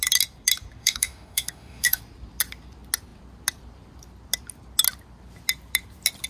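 A spoon stirring sugar into a cup of tea, clinking against the side of the cup in irregular sharp taps, about two a second.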